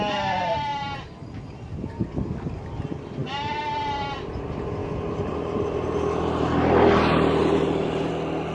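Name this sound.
sheep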